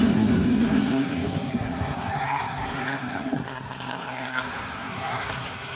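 Gyroplane's engine and pusher propeller running steadily at high power, growing fainter as the aircraft moves away; the tone dips and fades about three and a half seconds in.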